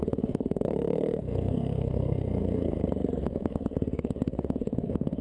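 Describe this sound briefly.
1998 Yamaha YZ400F four-stroke single-cylinder dirt bike engine under way, its revs rising and falling with the throttle.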